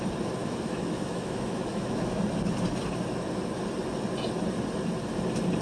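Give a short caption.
Steady road and engine noise heard from inside a moving car's cabin: a continuous low drone with tyre noise that holds level.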